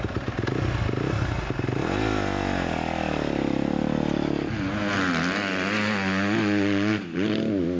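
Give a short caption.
Kawasaki motocross bike's engine revving hard and dropping back again and again as it is ridden round a dirt track, its pitch climbing and falling with each throttle change. The sound breaks off sharply a few times.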